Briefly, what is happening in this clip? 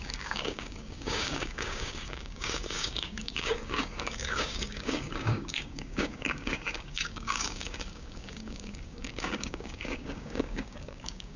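Close-up crunching and chewing of crispy fried chicken: the batter crust crackles in irregular bites and chews.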